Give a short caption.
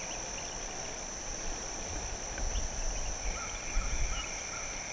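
Outdoor insect chorus.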